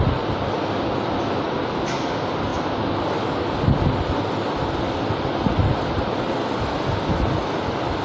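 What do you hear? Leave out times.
Chalk writing on a classroom blackboard over steady room noise.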